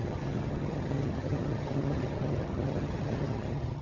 Sound effects > Vehicles
Train passing Over Bridge 1
Train passes overhead. Recorded from under a concrete bridge.
bridge, locomotive, rail, railroad, railway, train